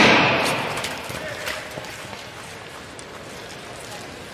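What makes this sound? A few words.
starting gun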